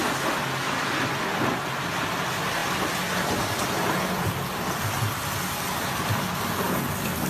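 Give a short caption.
Horizontal wood grinder running steadily while shredding wooden pallets into chips: a loud, continuous dense noise over a steady low drone.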